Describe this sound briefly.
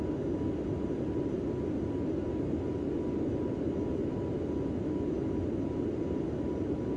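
Steady jet airliner cabin noise in flight: an unbroken low drone, with a faint constant tone above it.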